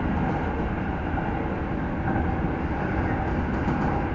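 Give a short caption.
Kintetsu 30000 series express train running at speed, heard from aboard motor car Mo 30215: a steady rumble of wheels on rail and motor drive, with a few faint clicks.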